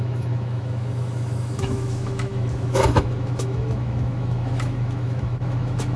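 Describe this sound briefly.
A steady low hum of kitchen machinery runs throughout.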